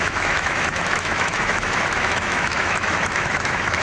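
Audience applauding: many hands clapping at once in a steady, dense, unbroken wash of claps.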